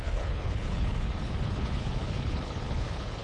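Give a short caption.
Steady wind noise from the airflow of paraglider flight buffeting the riser-mounted camera's microphone, mostly low in pitch.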